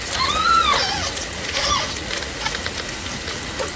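Newborn kitten mewing: one high, arching cry about half a second in, then a shorter, fainter mew near the two-second mark.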